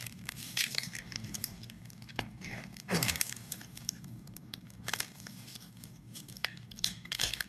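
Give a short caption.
Flathead screwdriver prying and scraping at a shock collar's plastic housing and circuit board: scattered sharp clicks, cracks and scrapes.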